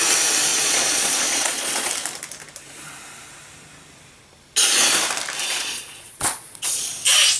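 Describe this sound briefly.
A man blowing breath after breath into the nozzle of an empty foil wine-cask bladder to inflate it like a balloon, the foil bag crinkling as it fills.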